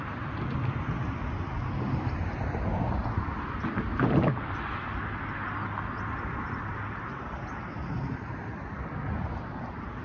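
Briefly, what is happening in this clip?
Road traffic: cars driving across the railroad crossing.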